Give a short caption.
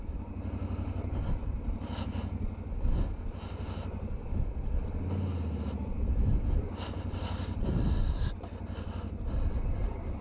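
ATV engine running under way, its note shifting as the throttle changes, with scattered knocks and rattles.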